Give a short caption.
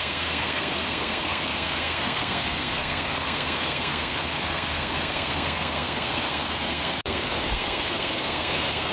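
Water gushing from a sheared-off fire hydrant: a steady rushing hiss of spray and falling water.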